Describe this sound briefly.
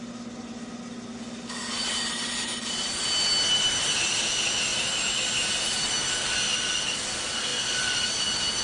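Bandsaw blade cutting through a wooden box frame.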